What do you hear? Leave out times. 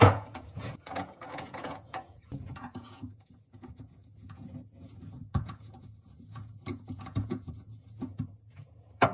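Irregular clicks, knocks and scrapes from sink drain plumbing being fitted: a wrench on the metal drain tailpiece, and plastic P-trap pipes and slip nuts being handled and tightened.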